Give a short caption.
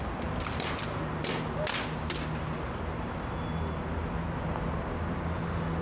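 Honour guard drill.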